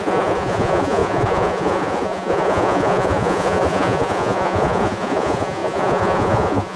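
Gusty wind buffeting the microphone: a rough, rumbling noise that surges and eases every second or so, with no steady tone in it.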